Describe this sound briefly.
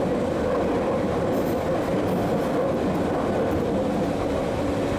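Tokyu 8500 series electric train running at speed, heard from inside the driver's cab: a steady traction motor whine over strong wind noise and rolling wheel noise.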